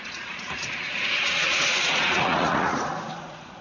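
A vehicle passing by: a rush of road noise that swells to a peak a little past halfway and then fades, dropping in pitch as it goes.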